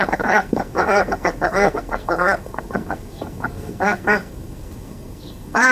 The Ducks, Reading, UK - Honey and Pretzel and me doing the chores
This is the sound of my two remaining naughty ducks, Honey and Pretzel. Sadly Bonbon is no longer with us. But as you can hear, the other two make up for it with extra quacking. Every day I give them clean water (which they destroy instantly) and some food pellets (which they sometimes eat, but sometimes they forget because they are too busy eating insects instead). I also periodically empty out their paddling pool, scrub all the poo and algae off it, and refresh it with clean water (which they destroy instantly... do you sense a theme?) They quack almost constantly and I love the sound. They have a very noisy, alarmed sort of sound which they direct at us and which you can hear here, but then also they have this little chuntering duck banter which they seem to do just between themselves. They are very rarely silent, even when they are just resting in the long grass they are muttering to each other in duck.
22 June, ~17:00